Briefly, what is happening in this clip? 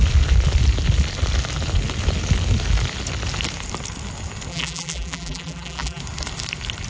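Rhinoceros beetles frying in hot oil in a pan over a wood fire: a steady sizzle with scattered crackles and pops.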